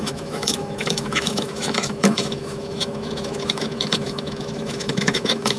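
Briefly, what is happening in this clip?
A knife cutting the bone out of a thick beef steak on a plastic cutting board: faint, scattered light clicks and scrapes, over a steady faint hum.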